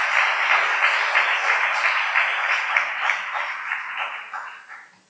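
Audience applauding, many hands clapping, the applause dying away about four and a half seconds in.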